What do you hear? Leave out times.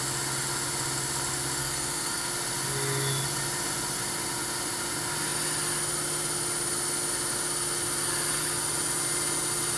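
Fadal CNC machining center running.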